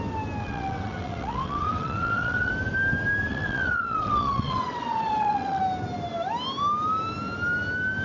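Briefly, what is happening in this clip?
Siren wailing.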